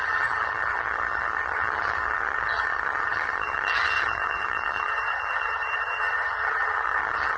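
Steady, even hiss from a stationary N-gauge model electric locomotive's sound decoder, its idle running sound played through the tiny onboard speaker, with a faint thin tone in the middle.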